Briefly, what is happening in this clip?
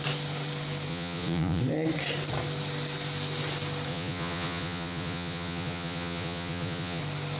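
Squares of semolina and olive-oil dough (mthakba) sizzling on a hot tajine griddle as they are laid down one after another, with a few light knocks as pieces are set on the griddle.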